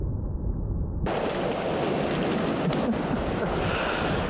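A fast, shallow river rushing over stones. It sounds muffled for about the first second, then suddenly comes in full and clear, with a few short knocks near the middle.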